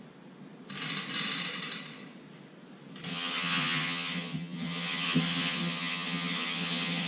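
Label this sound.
power tool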